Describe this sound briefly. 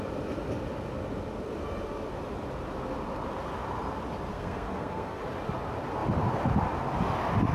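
Diesel railcar running as it pulls away along the line.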